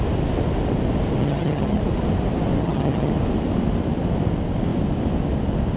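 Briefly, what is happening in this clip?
Steady rush of airflow buffeting a wing-mounted camera on a Schweizer 2-33 glider in flight, with no engine sound.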